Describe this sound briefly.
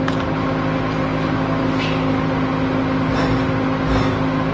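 Steady machine hum with a few light knocks as the welding gun is set on the steel pipe.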